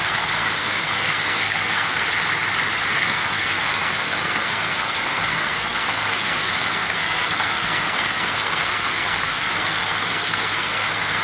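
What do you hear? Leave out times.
Steady rush of water flowing through a bamboo-screen fish trap, unchanging throughout, with a faint low hum under it.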